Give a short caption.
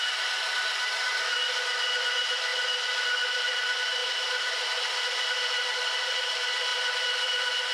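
Mastercraft 9-inch benchtop bandsaw running steadily, its blade slowly ripping a very thin strip off a wooden block fed along the fence.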